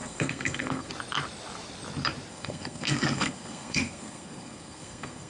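Small metallic clicks and clinks of steel parts inside an Eaton limited-slip differential case as the cross pin is pushed through the case, block and spider gears. A cluster of clicks comes about three seconds in, and a sharper click follows just before four seconds.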